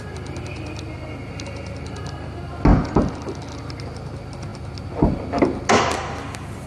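Short knocks and clunks from the bonnet of a 2014 Jeep Grand Cherokee being unlatched and lifted: a pair of knocks a little before halfway, two more a couple of seconds later, then a sharper metallic clatter near the end.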